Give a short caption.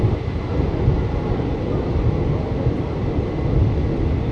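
Passenger express train rolling slowly along a station platform: a steady rumble of the coach and its wheels on the track, heard from an open coach door, with a faint steady high whine.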